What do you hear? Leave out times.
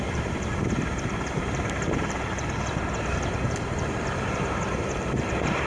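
Airbus A320-family jet airliner on approach, its engines a steady distant noise, with wind buffeting the microphone in irregular low thumps.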